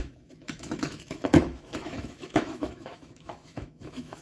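A box cutter slicing through packing tape on a cardboard box, then the cardboard flaps pulled open, with irregular sharp knocks and rustling; the loudest knock comes about one and a half seconds in.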